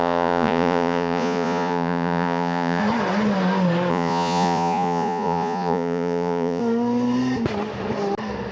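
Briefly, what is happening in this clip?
Turbocharged four-cylinder R5 rally cars, a Peugeot 208 T16 and a Škoda Fabia R5, coming through at full stage pace, one after another. The engine notes climb and fall through gear changes, with brief lifts off the throttle.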